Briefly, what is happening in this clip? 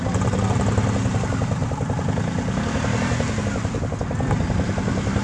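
Argo 6x6's engine running hard under load while it tows a stuck four-wheeler out of a mud hole, with a fast, even firing beat and revs that rise and fall.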